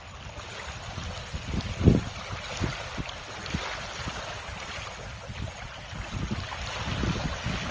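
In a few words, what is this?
wind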